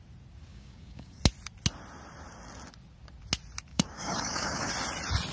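A few sharp clicks, then a lit 'Smoke Scream' firecracker hissing steadily for about two seconds.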